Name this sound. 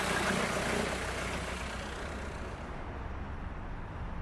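car engine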